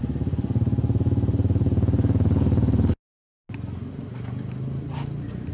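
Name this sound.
ambient rumble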